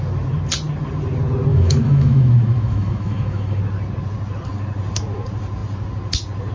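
Blades of an Ulster Boy Scout camp knife snapping into place against their stainless steel springs: four sharp clicks in two pairs about a second apart, over a steady low hum.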